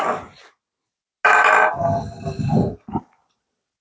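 A man's voice in a brief muttered, unworded vocal sound lasting about a second and a half, following the end of a spoken phrase.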